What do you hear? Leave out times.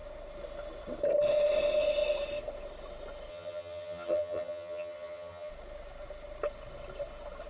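A scuba diver breathing through a regulator underwater: hissing inhalations and gurgling bursts of exhaled bubbles, about four breaths.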